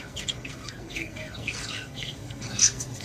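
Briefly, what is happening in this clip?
Budgerigars chirping rapidly in short high calls, with three louder squawks.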